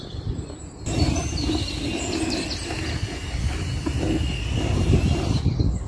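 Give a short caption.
Outdoor ambience with an irregular low rumble of wind on the microphone.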